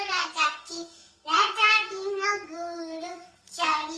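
A young girl chanting a Sindhi nursery rhyme in a high, singsong voice, unaccompanied, in short phrases with held notes.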